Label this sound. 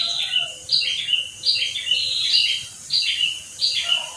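wildlife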